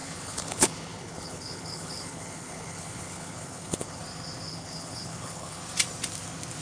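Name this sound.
cricket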